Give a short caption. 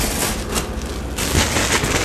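Thin plastic wrap crinkling and rustling in irregular crackles as it is peeled off a ball of oatmeal fufu by hand.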